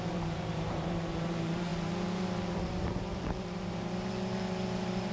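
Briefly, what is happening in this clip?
Multirotor drone's motors and propellers running with a steady buzzing whine, its pitch dipping and rising a little as the motors change speed, heard from the drone's own onboard camera.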